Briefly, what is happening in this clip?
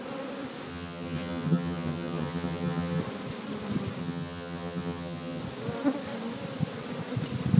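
A swarm of African honey bees buzzing, a steady many-bee hum with brief louder swells now and then.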